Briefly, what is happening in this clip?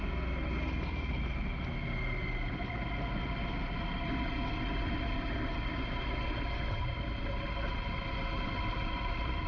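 BMW R 1200 GS Adventure's boxer-twin engine running at road speed under heavy wind rush on the microphone, with a steady engine drone.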